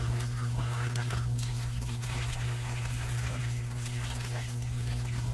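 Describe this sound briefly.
Brastemp Vantage top-load washing machine taking in water: water running and splashing into the drum over a steady low hum.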